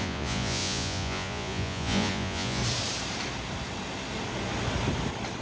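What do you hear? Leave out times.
Automatic granule pouch packing machine running: a steady machine hum with two short spells of air hiss from its compressed-air system.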